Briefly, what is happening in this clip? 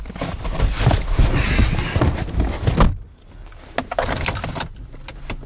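Clunks, rustling and jangling keys inside a car cabin as the driver tries to start a car that won't start. The loudest stretch.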